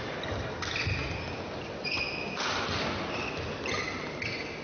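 Badminton doubles rally: rackets striking the shuttlecock with sharp cracks a second or two apart, and court shoes squeaking briefly on the court floor several times, over steady crowd noise in a large hall.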